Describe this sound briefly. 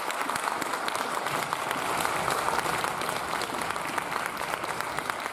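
Sustained audience applause, many hands clapping at a steady level.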